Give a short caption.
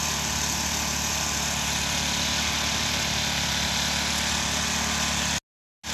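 Engine-driven machine crushing finger millet, running steadily at a constant hum.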